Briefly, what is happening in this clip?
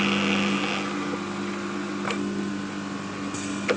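Electroacoustic collage of recorded sounds.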